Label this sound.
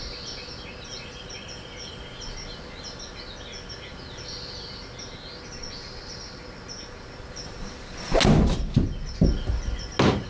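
golf shot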